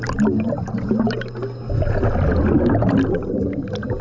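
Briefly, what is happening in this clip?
A diver's breathing heard underwater.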